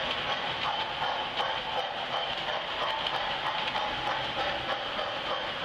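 Lionel 390E standard gauge tinplate locomotive pulling a string of tinplate freight cars around three-rail track: a steady running rumble with the rapid clatter of metal wheels on the rails. Just before the end a train whistle begins to sound, rising slightly in pitch and then holding.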